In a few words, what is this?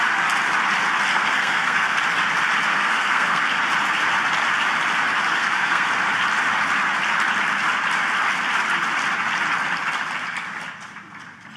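applause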